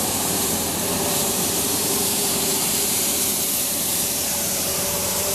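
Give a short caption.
Compact street sweeper running, its engine humming steadily while its rotating side brushes scrub the paving stones.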